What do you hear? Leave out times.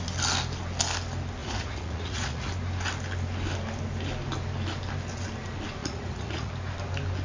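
Crispy fried lumpia shanghai (Filipino spring rolls) bitten and chewed close to the microphone.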